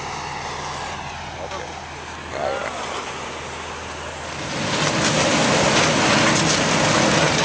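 A vehicle engine runs with a steady low hum. About four and a half seconds in, a louder, even rushing noise joins it.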